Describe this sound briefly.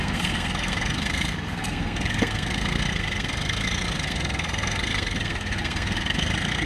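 Diesel engines of Swaraj farm tractors running steadily, with no revving.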